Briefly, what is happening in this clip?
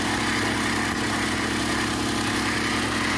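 Small engine running steadily at a constant speed, over the steady rushing hiss of the preheating torch flame in a thermite rail-welding mould.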